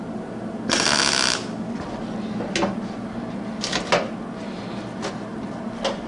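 MIG welder laying a short tack weld: a crackling sizzle lasting under a second, about half a second in. It is followed by scattered light clicks and taps of gloved hands and metal on the sheet-steel dash panel.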